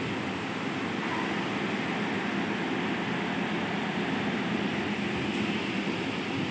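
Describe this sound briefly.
Steady running noise of an ACE Hydra mobile crane's diesel engine, even in level throughout, with a faint low hum.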